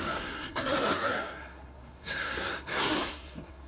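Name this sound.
breathing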